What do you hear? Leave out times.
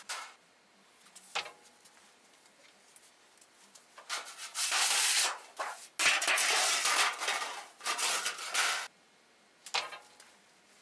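Light-gauge sheet metal rattling, scraping and clanking as it is handled, flexed and worked on a sheet metal brake, in irregular bursts with short quiet gaps between.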